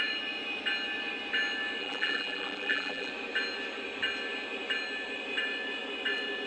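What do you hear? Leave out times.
Model diesel locomotive sound system.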